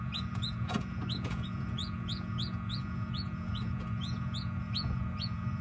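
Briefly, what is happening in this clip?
Newly hatched chicks peeping inside an egg incubator.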